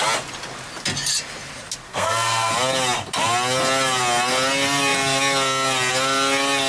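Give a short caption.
A few knocks and clatters from a saucepan.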